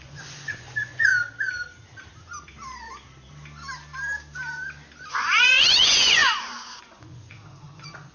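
Five-and-a-half-week-old puppies whining and squeaking, a quick run of short, high whimpers one after another. About five and a half seconds in, one loud, drawn-out squeal lasts about a second, then only faint whimpers.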